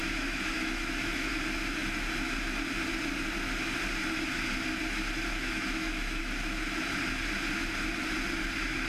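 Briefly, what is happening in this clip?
A Van's RV-7's 200 hp Lycoming IO-360 four-cylinder engine and two-blade propeller running steadily in cruise flight, with a steady rush of air over the airframe.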